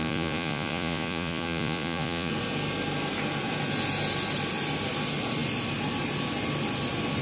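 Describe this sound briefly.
CNC laser engraving machine running while its head engraves a sheet: a steady machine hum and whir.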